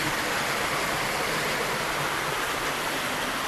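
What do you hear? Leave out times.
Waterfall rushing steadily, a constant hiss of falling water.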